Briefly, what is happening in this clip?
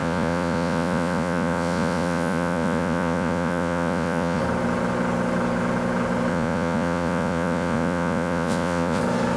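Kenmore microwave oven running: a steady, even electrical hum that holds unchanged throughout.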